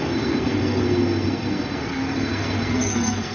Sound effects > Vehicles
VEHTruck-Samsung Galaxy Smartphone, CU Garbage, Approach, Picking Up Trash, Pull Away Nicholas Judy TDC
A garbage truck approaching, dispensing trash out of a trash can into the truck and pulling away.
drive, garbage-truck, Phone-recording, out, dispense, away, pull-away, can